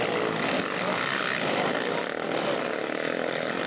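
Several racing quad bikes (ATVs) passing close by, their engines revving and overlapping in a loud, dense buzz that rises and falls in pitch.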